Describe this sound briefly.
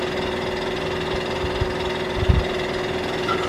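Cast iron skillet of biscuits cooking on a wood stove.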